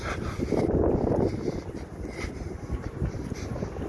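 Wind buffeting the microphone over street traffic noise, with a louder swell about a second in.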